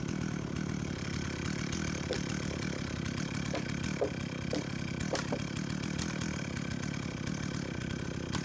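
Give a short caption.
Gas chainsaw coming off the throttle after a cut and settling into a steady idle.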